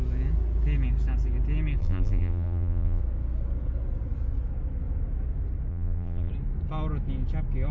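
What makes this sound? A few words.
car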